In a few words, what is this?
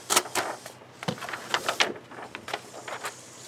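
paper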